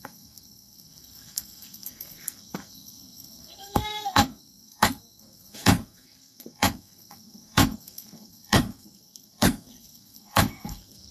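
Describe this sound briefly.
Knife chopping a bone-in chicken on a wooden block.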